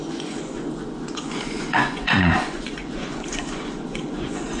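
Ceramic bowl and plate clinking and scraping lightly: scattered small clicks, with one sharper clink just before two seconds in and another a moment later.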